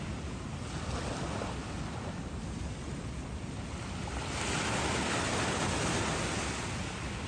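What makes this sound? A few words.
ocean waves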